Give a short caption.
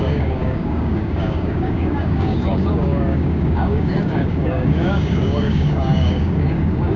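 MBTA Green Line light-rail train running through the subway tunnel, heard from inside the car: a steady, loud rumble of wheels on rails.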